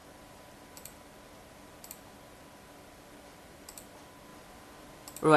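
A few faint, irregularly spaced computer mouse clicks, about four, over a steady low hiss of room and microphone noise.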